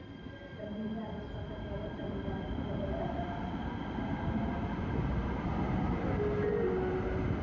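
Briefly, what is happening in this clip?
Los Angeles Metro light rail train moving along an underground station platform, its rumble of wheels and motors growing steadily louder.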